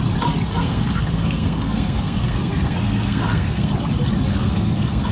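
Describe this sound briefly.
Steady rushing background noise, strongest in the low range, with a few faint short high sounds scattered through it and no single event standing out.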